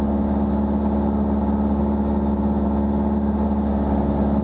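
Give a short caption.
Light single-engine aircraft's engine and propeller running at steady cruise power in level flight: a constant, loud drone with a strong low hum that does not change.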